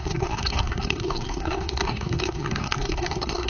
Source-Seine, France - Seine spring
The Seine river is 777,6 km long. This is here the sound of the countless streamlets which nourish the river.